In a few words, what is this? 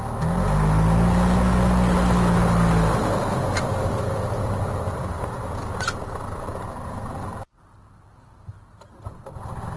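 golf cart engine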